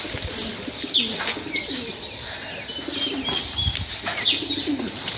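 Birds calling: repeated low calls under short, high, falling chirps scattered throughout.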